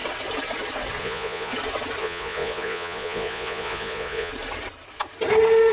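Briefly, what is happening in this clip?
Water running from a plastic hose into a muddy hole beside a toy-scale borewell drilling rig.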